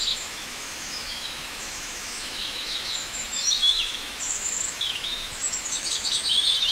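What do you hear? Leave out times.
Small birds chirping and calling, many quick high chirps and trills overlapping one another, over a faint steady background hiss.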